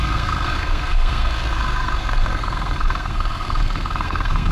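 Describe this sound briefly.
Off-road vehicle engine running while being ridden, its pitch rising and falling repeatedly with the throttle.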